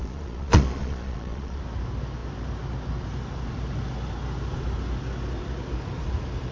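A car door shuts once with a sharp thud about half a second in, over the steady low hum of the 2019 Range Rover Sport HST's turbocharged 3.0-litre straight-six idling.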